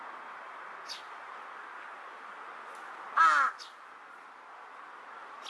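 Large-billed crow giving a single loud caw about halfway through, short and dropping in pitch.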